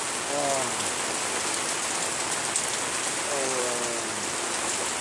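Steady rain falling, with a man briefly humming twice, the second hum a falling note.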